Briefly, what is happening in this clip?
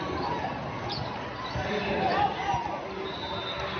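Volleyballs being hit and bounced, sharp thuds here and there, under steady crowd chatter echoing in a large hall, with short high chirps scattered through.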